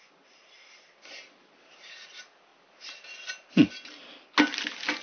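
Hands handling RC kit parts and packaging: soft rubbing and scraping as the anodised aluminium chassis pan is moved over the box, a sharp knock a little under four seconds in, then louder rustling near the end.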